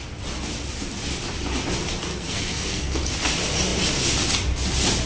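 Thin plastic bag rustling and crinkling as a motorcycle helmet is worked out of it, with a short click at the start and busier rustling about two-thirds of the way through.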